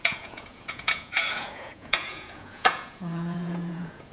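Cutlery clinking and scraping against plates and bowls at a meal, about six sharp clinks, with a short low hum near the end.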